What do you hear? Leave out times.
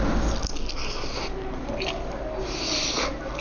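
Biting into and chewing a fried dumpling soaked in chili sauce, with many sharp wet mouth clicks.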